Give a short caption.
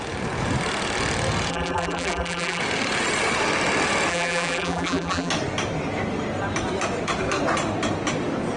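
Outdoor town ambience: indistinct voices of passers-by over a steady background noise.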